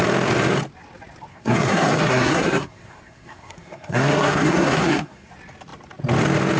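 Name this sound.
sewing machine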